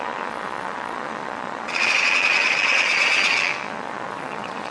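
Eurasian magpie giving a fast rattling chatter for nearly two seconds, starting about two seconds in, over steady background noise.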